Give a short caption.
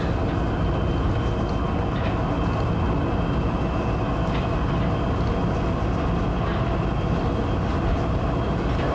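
Interior ride noise of a battery-electric low-floor bus cruising at freeway speed, around 75 km/h: a steady rumble of tyres and wind with a constant high whine and an occasional sharp click or rattle.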